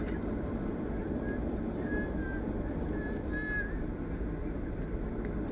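Jet airliner's engines and the rumble of its wheels on the runway, heard inside the cabin as the plane rolls along: a steady, even roar with a deep low rumble.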